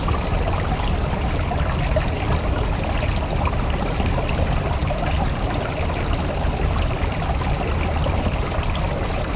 Notre-Dame-de-Bliquetuit, France - Small river
A small river is flowing from the pastures and to the Seine river.
17 September 2016